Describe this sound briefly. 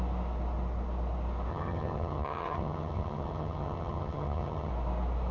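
Steady low drone of a semi truck's engine and road noise, heard from inside the cab while rolling slowly in traffic.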